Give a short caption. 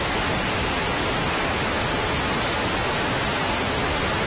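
105 mm electric ducted fan jet in flight, heard from a camera on its airframe.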